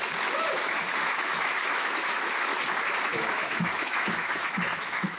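Audience applauding, a steady patter of clapping that thins out near the end.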